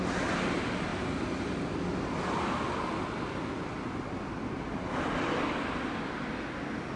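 Street traffic noise: vehicles passing in waves, about three swells, over a low steady hum that fades out about two seconds in.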